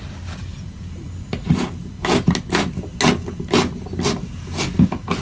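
Irregular small clicks and taps of hand tools and hardware being handled while a plastic ledge shelf is refitted to drywall with a screwdriver and wall anchors. It is quiet at first, with a run of clicks starting about one and a half seconds in and the sharpest tap near the end.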